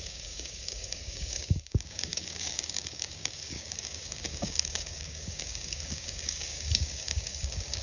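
Marinated meat sizzling on a wire grill grate over glowing charcoal, a steady hiss dotted with many small pops, with a brief break about two seconds in.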